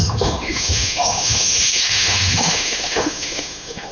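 A raw egg sizzling in hot oil in a wok: a high hiss that slowly dies down over a few seconds.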